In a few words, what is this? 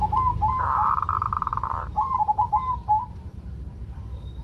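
zebra dove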